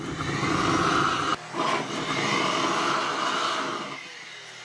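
Flames in a soda can of burning flammable liquid, fanned by a stream of high-speed air, a loud steady rush of air and fire. There is a short break about one and a half seconds in, and the sound drops to a quieter steady rush after about four seconds.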